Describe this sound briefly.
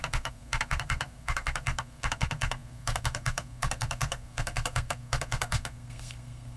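Typing on a Royal Kludge S98 mechanical keyboard in stock form, with pre-lubed pale green light tactile switches and doubleshot ABS Cherry-profile keycaps.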